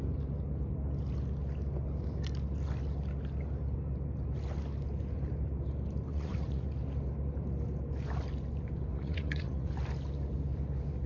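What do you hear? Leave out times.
A steady low drone, like a running motor, with faint scattered ticks and splashes over it.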